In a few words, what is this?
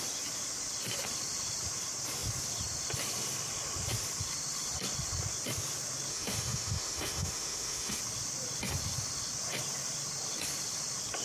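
insects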